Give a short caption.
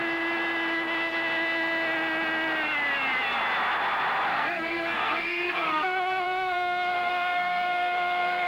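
A Spanish-language radio football commentator's drawn-out goal cry, "gol", shouted in three long held notes.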